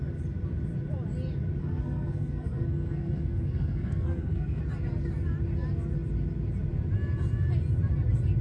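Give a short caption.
Cabin sound of a Boeing 737-800 taxiing, heard from a window seat: its CFM56 engines give a steady deep rumble with a thin steady whine.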